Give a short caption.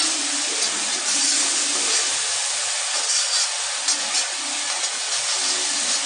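Spice paste sizzling as it fries in oil in a steel kadhai, with a splash of water added to keep it from catching. A metal spoon stirs and scrapes it round the pan, with scattered clicks of metal on metal.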